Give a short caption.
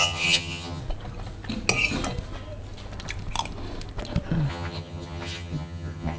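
A person eating chicken with a spoon: chewing close to the microphone, with scattered clicks and scrapes of the spoon on a china plate.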